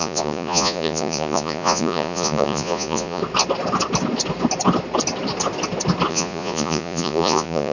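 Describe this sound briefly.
Dent fusee pocket watch with a detent (chronometer) escapement ticking: a rapid, even run of sharp ticks.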